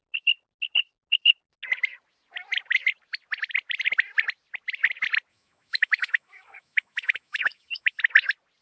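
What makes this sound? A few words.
quail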